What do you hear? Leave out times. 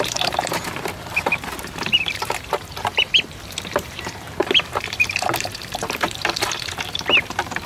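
Ducklings peeping in short high notes, mixed with scattered sharp clicks and taps of bills on the plastic feeder tray.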